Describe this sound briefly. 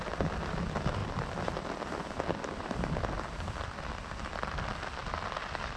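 Steady rain falling on an umbrella held overhead, with wind gusting across the microphone in an uneven low rumble.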